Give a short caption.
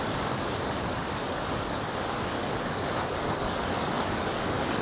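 Wind rushing over a camera mounted on an RC glider in flight, a loud steady hiss.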